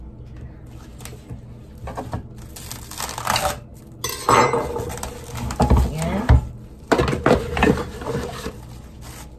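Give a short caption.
Plastic wrap and a thin plastic bag crinkling as they are pulled over a metal loaf pan of bread dough, with scattered knocks and clatters of the pan against the counter.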